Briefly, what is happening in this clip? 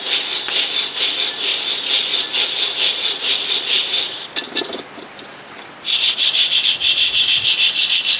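Scattered clicks and knocks.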